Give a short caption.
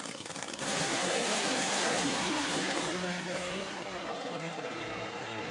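Drag racing car engines: a burnout with engines revving.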